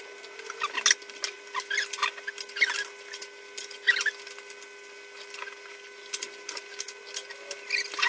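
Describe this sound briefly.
Children eating cup ramen at a table: spoons and chopsticks clicking and scraping on bowls, with squeaky noodle slurps. These come as short, irregular clicks and squeaks over a faint steady hum.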